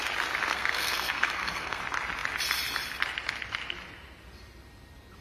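Scattered hand clapping from a small audience, many quick irregular claps that die away about three and a half seconds in.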